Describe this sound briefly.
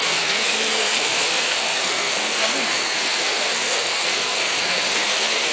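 Waterfall cascading down steep rock slabs: a steady, dense rush of falling water.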